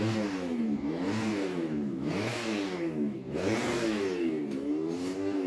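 Motorcycle engine being revved over and over, its pitch rising and falling about once a second as the throttle is blipped.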